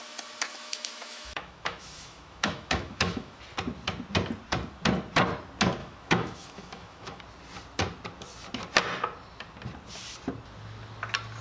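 A run of light, sharp wooden taps, irregular at about two a second, as wooden wedges are tapped into the oak through-tenons of a bookshelf to lock the joints. A steady low hum comes in near the end.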